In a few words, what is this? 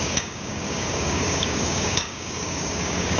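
metal knocks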